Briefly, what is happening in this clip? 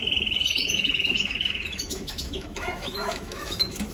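Pigeons in a loft: a few sharp wing flaps and short high chirps over a steady low cooing murmur.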